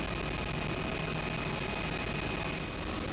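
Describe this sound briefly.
Helicopter in flight heard from inside the cockpit: the engine and rotor make a steady, loud cabin noise.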